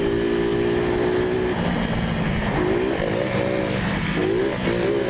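Motorcycle engines running hard at high revs. The engine note holds steady, drops lower just under one and a half seconds in, then rises and falls in several short revving pulls, with a second motorcycle running alongside.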